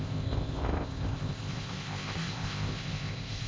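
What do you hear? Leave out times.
Camera drone's propellers running steadily: a loud, even low hum with a thin high whine above it.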